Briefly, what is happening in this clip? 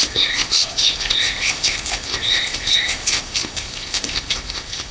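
Guinea pig biting and chewing juicy pear chunks.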